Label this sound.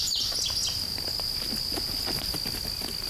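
songbird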